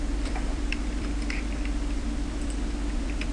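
A few scattered clicks of a computer keyboard and mouse, over a steady low electrical hum.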